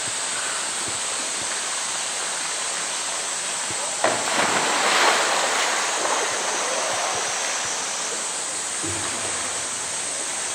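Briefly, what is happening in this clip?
Steady rush of water pouring into a polar bear's pool.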